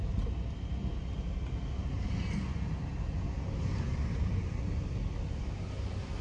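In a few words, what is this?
car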